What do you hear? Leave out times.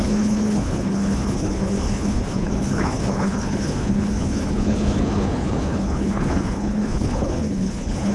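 Jet ski engine running at a steady pitch that dips briefly a few times, with wind buffeting the microphone and water splashing.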